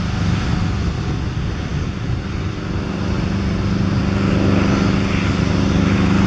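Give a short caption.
Single-engine Cessna's piston engine and propeller at climb power just after takeoff, growing louder as it approaches.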